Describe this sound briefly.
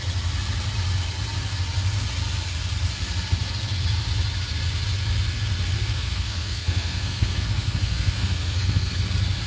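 Honda Tiger single-cylinder engine, bored up to about 250 cc and fed by a PWK 33 carburettor, idling steadily.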